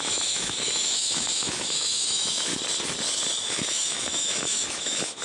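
Air hissing out of the open valve of an inflatable sleeping pad as it is rolled up and squeezed, with crinkling of the pad's nylon fabric under the hands.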